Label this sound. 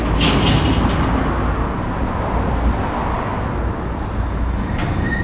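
traffic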